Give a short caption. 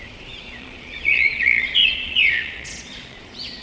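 Birds chirping in scattered bursts of quick high notes, with short pauses between the bursts.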